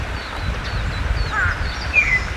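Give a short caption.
Forest birds chirping.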